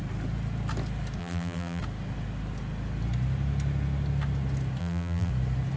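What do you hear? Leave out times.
A vehicle engine droning low, heard from inside the cabin on a dirt trail.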